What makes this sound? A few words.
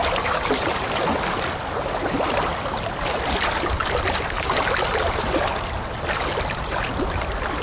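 kayak paddle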